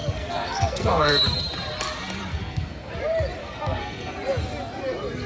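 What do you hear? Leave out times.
Basketball game in play on a hardwood gym court: a ball bouncing and dribbling, with players' and spectators' voices throughout, echoing in a large hall.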